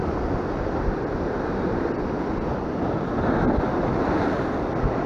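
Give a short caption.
Rough sea waves breaking and washing over shoreline rocks, with wind buffeting the microphone.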